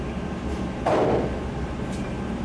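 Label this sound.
bowling ball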